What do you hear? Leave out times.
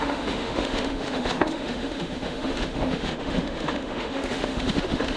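Bicycle rolling over a rough trail: tyre noise with many small clatters and rattles, over a steady hum.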